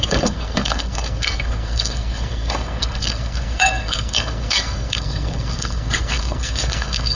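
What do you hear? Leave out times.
People eating fried rice: spoons clicking and scraping on dishes, with chewing, heard as many scattered short clicks.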